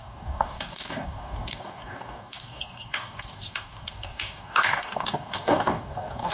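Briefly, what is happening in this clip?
Hand ratchet clicking as it works a long extension, backing out the intake manifold bolts: runs of rapid ratchet clicks with a few short pauses between the strokes.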